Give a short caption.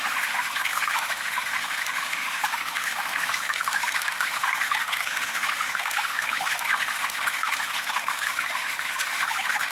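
Gentle stream flowing and trickling: a steady wash of running water with fine, constant splashing and bubbling.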